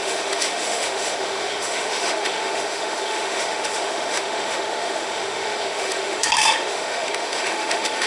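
Hand-tapping a thread into a steel plate with a T-handle tap wrench: faint scattered clicks of the tap cutting over a steady hum, with one loud sharp knock about six and a half seconds in.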